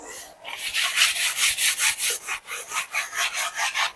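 A dry cloth rubbing liquid wax onto a matte floor in quick, soft back-and-forth strokes, about four to five a second, starting about half a second in.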